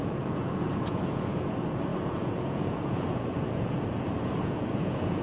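Steady road noise inside a car cruising on a motorway, mostly a low tyre-and-engine drone. A single short click comes about a second in.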